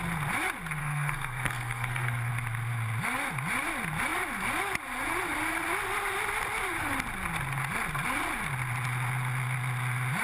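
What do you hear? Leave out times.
Two-stroke engine of a large-scale RC off-road car, revved up and down over and over as the throttle is worked, with a few short steadier low stretches. A constant hiss of wind and gravel runs underneath.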